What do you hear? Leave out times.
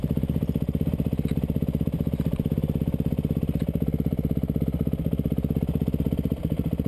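Dirt bike's single-cylinder engine running steadily close to the microphone.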